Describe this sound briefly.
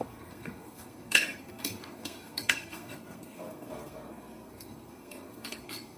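Spoons clinking and scraping against plates while eating rice and chicken: scattered light clicks.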